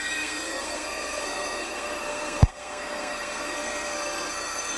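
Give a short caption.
NEPATA UA770 rewinding machine prototype spinning up and winding vinyl film off a large roll: its motor whine rises, runs steady.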